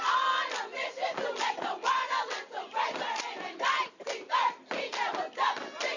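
A line of women stepping: sharp stomps on concrete and hand claps in an uneven rhythm, under loud unison chanting and shouting from the line and the crowd.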